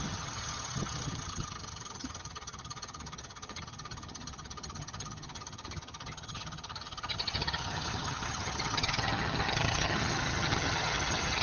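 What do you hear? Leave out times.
Massey Ferguson 240 tractor's three-cylinder diesel engine running while the tractor is driven and turned, the engine note and loudness shifting with the throttle.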